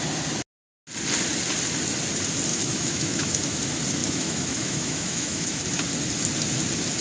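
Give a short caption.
Thunderstorm heard at a window.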